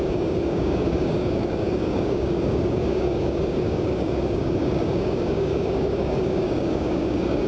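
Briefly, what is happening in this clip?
Siemens-Halske Sh 14A seven-cylinder radial engine of a VL Viima II biplane running steadily in flight, with wind rushing past the wingtip-mounted microphone.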